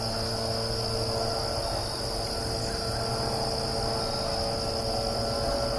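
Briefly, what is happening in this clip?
Steady chorus of crickets trilling, a continuous high-pitched drone, over a low, even hum from a distant engine.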